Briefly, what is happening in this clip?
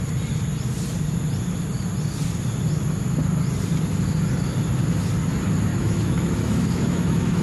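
Insects chirring steadily in two high-pitched bands, over a low, steady background rumble.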